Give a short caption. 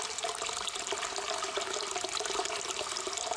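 Hot-spring water pouring steadily from the bath's inlet spout and splashing into the pool below.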